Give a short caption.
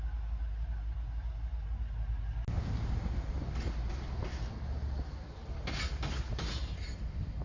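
GE ES44AC diesel locomotive running light past, a steady low rumble.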